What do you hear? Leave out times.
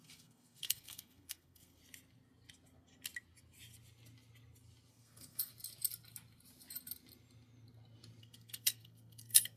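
Small plastic and metal parts of a Kaido House Datsun 510 wagon die-cast model car clicking and tapping as hands take it apart and handle its interior tub and wheeled base. The clicks are scattered.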